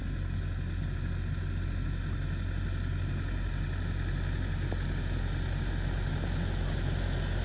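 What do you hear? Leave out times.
YuMZ-6 tractor's four-cylinder diesel engine running steadily.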